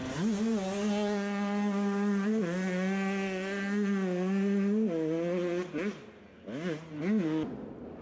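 Two-stroke motocross bike engines racing past: held at high revs, stepping down in pitch with a gear change about two seconds in, then backing off and blipping the throttle several times in quick rises and falls.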